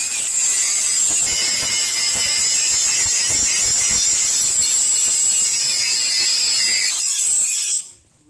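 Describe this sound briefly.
Electric angle grinder with an abrasive sanding disc on a rubber backing pad, running steadily against the steel face of a hoe blade: a continuous high whine with the rasp of abrasive on steel.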